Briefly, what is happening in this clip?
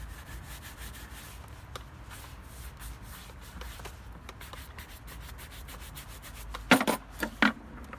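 A shoe brush worked in fast back-and-forth strokes over a waxed black leather shoe, buffing the polish: a steady, rapid rubbing and swishing.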